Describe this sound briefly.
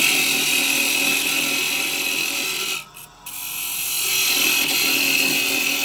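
A chisel cutting a spinning wooden workpiece on a small wood lathe, making two long hissing cuts with a short break between them.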